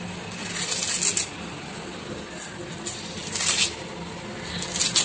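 Fibrous skin being torn and peeled by hand in strips off palmyra sprouts (panakizhangu), a few short rasping tears.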